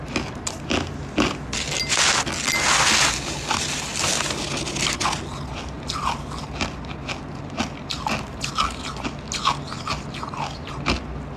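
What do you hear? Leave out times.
Close-miked chewing of crumbly frozen 'buckwheat ice': irregular crisp crunches and crackles as the ice grains break between the teeth.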